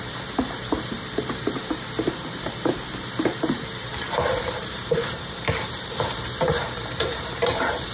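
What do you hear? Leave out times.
Diced lamb sizzling in a Presto electric skillet now that most of its cooking water has boiled off, with a wooden spoon stirring and scraping the pan in scattered knocks.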